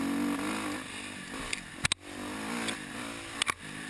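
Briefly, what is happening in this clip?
Dirt bike engine under riding load, revving up and falling back in repeated throttle bursts with quieter stretches at lower revs, along with clatter and knocks from the bike over rough ground.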